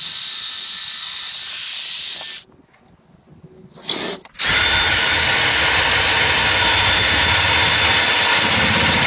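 Cordless drill boring a hole into a wooden leg: a steady whine for about three seconds, a stop, a brief blip, then a longer run of about seven seconds.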